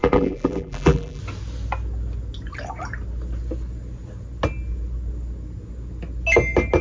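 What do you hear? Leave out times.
A ceramic cup set down on a table with a few knocks.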